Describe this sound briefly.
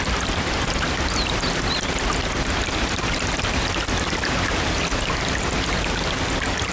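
Rocky stream running steadily over stones in small cascades, a continuous rush of water.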